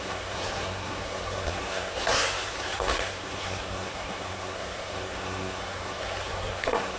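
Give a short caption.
A plate carrier being put on: a few short scratchy rips and rustles from its hook-and-loop fastened side flaps and nylon straps.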